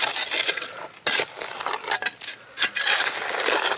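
Steel spade scraping and crunching into stony dirt, several gritty scrapes in a row as soil is levered out of a hole.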